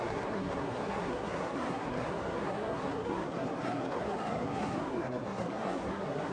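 Steady wind noise buffeting the microphone of a camera carried by a pillion passenger on a motorcycle at road speed, an even rush without breaks.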